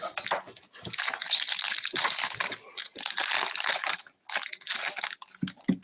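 A foil trading-card pack being torn open and crinkled by hand, in a run of quick, loud rustles, with the cards then handled near the end.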